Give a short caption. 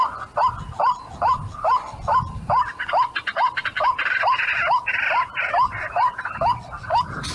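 White-breasted waterhen calling.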